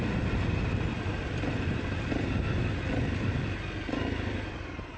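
Honda CRF250L's single-cylinder four-stroke engine running on the move. Its sound drops off near the end.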